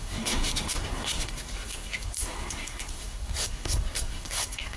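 A small hand file scraping at the edge of a broken part in short, irregular strokes, squaring the fracture off to a straight edge.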